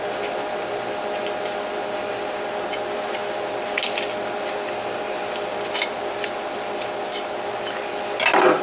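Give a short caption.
Small clicks and taps of a knife and gloved hands working a raw flounder on a wooden cutting board.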